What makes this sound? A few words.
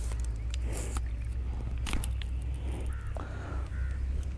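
bird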